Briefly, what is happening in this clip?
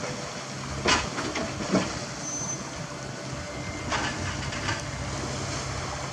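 CAT 307E2 mini excavator's diesel engine running at a steady pitch, louder in stretches as the hydraulics take load while digging.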